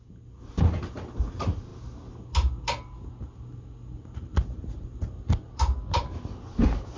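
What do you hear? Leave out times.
Hunter Low Profile ceiling fan running with a low steady hum, while the pull-chain switch on its light kit is worked again and again: a series of sharp clicks and knocks.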